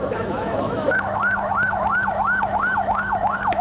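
Ambulance siren sounding a fast wail that sweeps up and down about three times a second, starting about a second in, over background voices.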